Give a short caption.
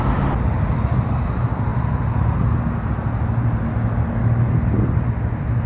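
Steady low hum and rumble of a Stadler FLIRT (Sm5) electric commuter train standing at the platform.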